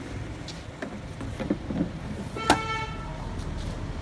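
A short vehicle horn beep about two and a half seconds in, over a low steady street background.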